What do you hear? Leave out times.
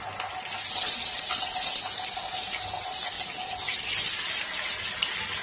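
Raw chicken pieces sizzling and crackling in hot oil in a nonstick wok.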